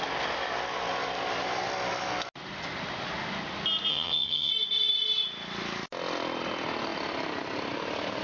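Street traffic noise with vehicle engines running. A vehicle horn sounds for about a second and a half a little past the middle. The noise is broken twice by brief silent gaps.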